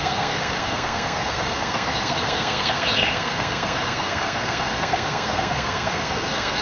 Les Vans, France - Birds, pneumatic-drill, cars and plane
France métropolitaine, European Union, 4 April